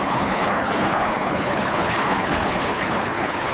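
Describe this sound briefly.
Road traffic passing close by.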